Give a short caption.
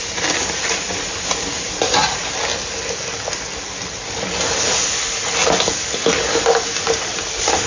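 Crab pieces in curry paste sizzling in a large metal pan while a metal spoon stirs them, with frequent scrapes and knocks of spoon and crab shells against the pan.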